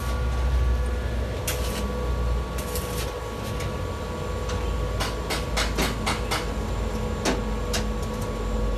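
Metalworking in a bus body workshop: a steady low machine hum with a faint whine, broken by scattered sharp metallic knocks and clicks, most of them in the middle. The hum drops away near the end.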